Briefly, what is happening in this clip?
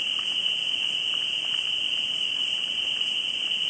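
Crickets chirping in a steady, unbroken high-pitched night chorus.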